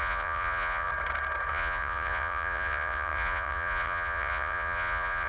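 Tractor engine running steadily at an even road speed, heard from the trailer it is pulling, with a steady low rumble beneath a constant engine note.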